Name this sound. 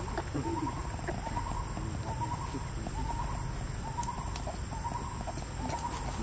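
bird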